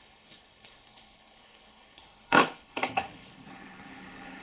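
Light clicks of plastic fidget spinners being handled, then a sharp knock about halfway through as the stack is set down on a wooden table. After that comes a steady whir of the stacked spinners spinning.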